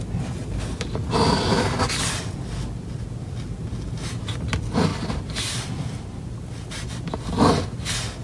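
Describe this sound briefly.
A large metal coin scraping the scratch-off coating of a lottery ticket: faint, irregular rasping strokes.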